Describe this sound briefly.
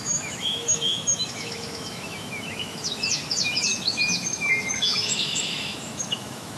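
Several songbirds singing over one another in repeated chirps, whistles and trills.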